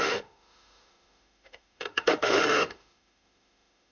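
Saw file rasping across the teeth of a handsaw in two smooth strokes about two seconds apart, filing alternate teeth to re-shape the saw from rip to crosscut.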